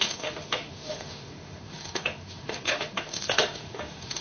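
A small hand-held knife cutting through red amaranth stems pressed against the thumb: a string of light, irregular clicks and snips, with cut pieces dropping into a steel bowl.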